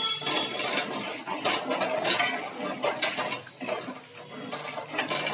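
Spoon scraping and clinking irregularly against the inside of a metal pot while semolina is stirred into boiling water to make upma.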